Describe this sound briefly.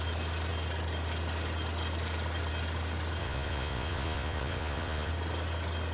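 Borewell drilling rig's heavy engine running steadily, a constant deep drone with machine noise over it.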